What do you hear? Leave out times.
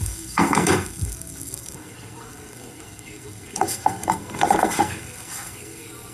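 Pancake batter sizzling in a hot non-stick frying pan, with cooking utensils clinking and knocking against the pan and bowl several times.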